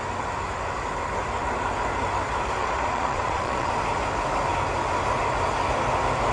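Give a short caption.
Alsthom diesel-electric locomotive hauling a freight train, approaching and passing.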